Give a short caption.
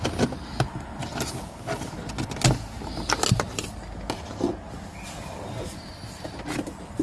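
Irregular plastic clicks, taps and scrapes from a plastic trim pry tool and a small screwdriver working at a Mercedes W124 dashboard speaker grille to pry it loose.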